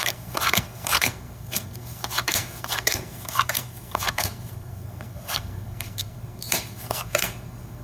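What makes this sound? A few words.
playing cards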